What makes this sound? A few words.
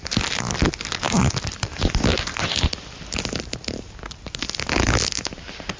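footsteps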